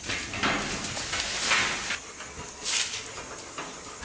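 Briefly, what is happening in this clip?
Sun bears play-wrestling.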